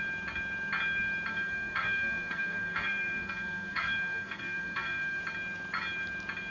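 Level-crossing warning bell on AŽD 97 crossing signals ringing in a steady rhythm of about two strikes a second, alternating louder and softer, with a held ringing tone between strikes: the crossing is active, warning of an approaching train.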